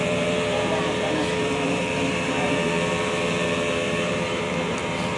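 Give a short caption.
Motor rescue boat engines running with a steady hum.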